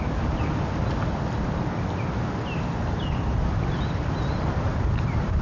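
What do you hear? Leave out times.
Wind noise on the microphone.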